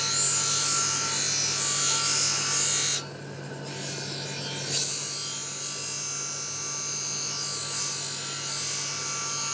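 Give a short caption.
Steel knife blade being ground on a large motor-driven grinding wheel: a steady hiss of steel against the abrasive over the motor's constant hum.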